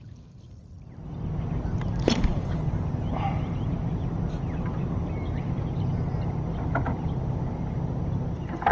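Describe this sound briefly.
A canoe moving along on the water while trolling.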